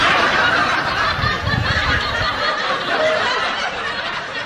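Loud laughter that starts suddenly and tails off a little toward the end, as a prank victim takes the bait money.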